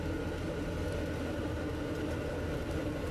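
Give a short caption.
Scania N250UD double-decker bus heard from inside on the move: its five-cylinder diesel running low beneath a steady, loud rush and hum of the air-conditioning unit, which largely covers the engine.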